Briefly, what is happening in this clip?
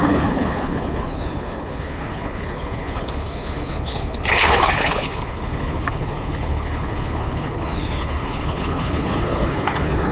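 Outdoor ambience: a steady low rumble of wind and distant traffic.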